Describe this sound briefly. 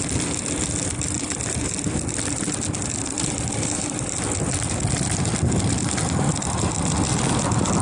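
Steady wind and road noise while riding a bicycle.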